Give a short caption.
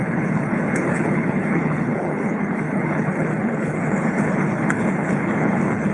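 Steady cabin noise inside a Boeing 777-300ER in flight: the even rush of airflow and the GE90 engines heard through the fuselage.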